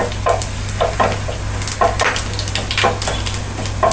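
Wooden spatula scraping and knocking against a non-stick frying pan, stirring whole spices such as fennel and cumin seeds in hot oil, with the spices sizzling as they fry. The strokes come irregularly, several a second.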